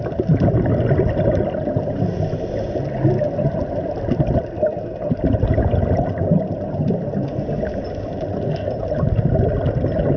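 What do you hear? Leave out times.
Muffled underwater rumble and rush of water heard through a dive camera's housing.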